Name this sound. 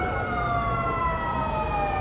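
siren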